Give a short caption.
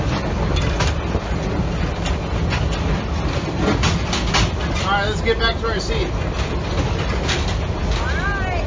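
Passenger train running: a loud steady rumble with frequent clicks from the wheels and rails.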